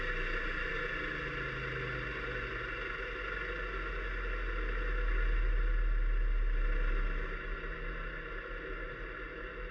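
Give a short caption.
Fairchild J44 turbojet running, heard through the mounting frame from inside a waterproof camera case, so it comes across muffled, with the engine's internal whine and vibration rather than the exhaust blast.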